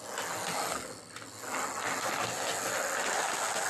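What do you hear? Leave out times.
A Hornby 00 gauge APT power car chassis with its ringfield motor running along a model railway track: the motor whirs and the wheels click and rattle over the rails.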